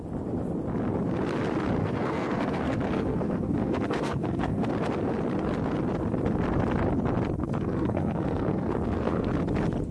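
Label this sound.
wind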